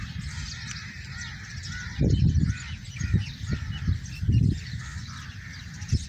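Birds calling and chattering in the trees, with a few short, low muffled bumps scattered through, the loudest about two and four seconds in.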